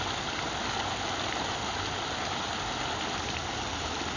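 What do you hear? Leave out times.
Rain runoff pouring from a stormwater drain pipe and splashing into the river.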